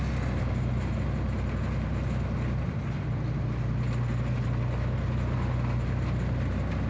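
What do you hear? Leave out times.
BMP infantry fighting vehicle's diesel engine running loudly under way, heard from on top of the hull, with the rumble and rattle of the tracked vehicle moving over rough ground.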